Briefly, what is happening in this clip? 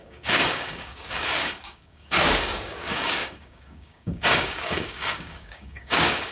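Plastic carrier bag rustling and crinkling as it is tossed up and caught with two hands.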